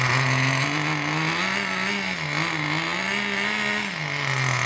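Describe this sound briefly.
Small nitro engine of an RC monster truck running, its revs rising and falling over and over as the throttle is blipped.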